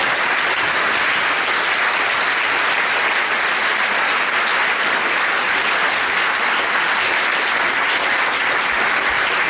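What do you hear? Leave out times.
Theatre audience applauding: steady, dense clapping that holds at the same level without a break.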